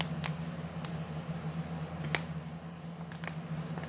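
A steady low hum, like a fan running, with a few sharp light clicks from small toy pieces being handled; the loudest click comes about two and a half seconds in and another near the end.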